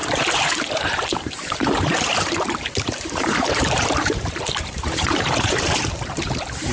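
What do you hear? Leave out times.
An inflatable dinghy being rowed: water splashes and laps irregularly against the rubber hull with each oar stroke. Wind buffets the microphone.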